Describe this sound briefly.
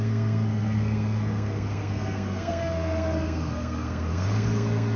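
Blaw-Knox PF-4410 crawler asphalt paver's diesel engine running steadily as the machine drives.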